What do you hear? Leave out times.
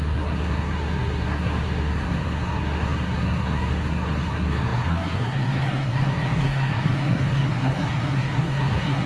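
2010 MaxxForce DT inline-six turbo diesel running through a key-on engine-running standard test.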